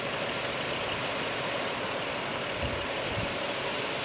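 250 class Bluebird diesel railcar running steadily, a constant noisy engine hum, with a couple of low thumps about three seconds in.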